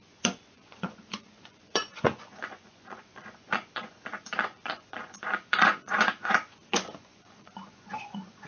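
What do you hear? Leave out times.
Hand tools working on a scooter engine's flywheel nut: a wrench and socket make scattered sharp metal clicks and clanks.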